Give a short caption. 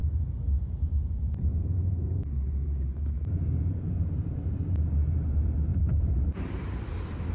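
Low road rumble inside a moving car, with a few faint clicks.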